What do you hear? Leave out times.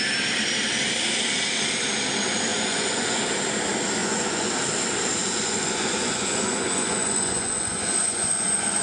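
Bell 412-type twin-turbine helicopter starting up.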